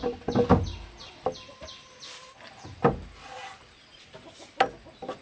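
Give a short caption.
Claw hammer driving nails into thick wooden planks.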